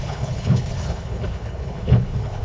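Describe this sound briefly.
Inside a car, steady low engine and tyre noise while the windshield wipers sweep.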